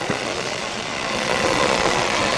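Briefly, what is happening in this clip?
Two T-class diesel-electric locomotives approaching with a steady low engine drone that grows louder.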